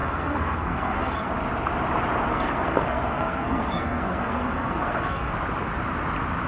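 Steady outdoor ambience of wind and lake water at the shoreline, with faint short high bird chirps repeating about every second and a half.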